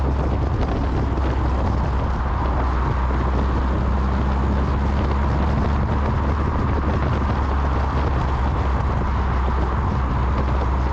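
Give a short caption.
Westfield sports car driving at a steady speed, its engine and exhaust a steady low drone largely buried under heavy wind noise on the microphone.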